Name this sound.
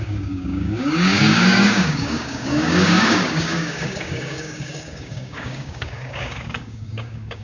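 snowmobile engine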